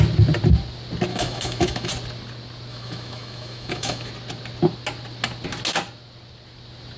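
Automatic record changer of a 1966 Penncrest console stereo cycling at the end of a record: a string of mechanical clicks and clunks as the tonearm lifts and swings back to its rest, with a heavier thump about half a second in. The sound stops abruptly about five and a half seconds in, as the changer shuts off.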